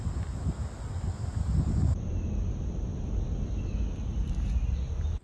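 Steady high-pitched insect chorus in summer woodland, over a low rumble; the chorus changes abruptly about one and a half seconds in and again near the end.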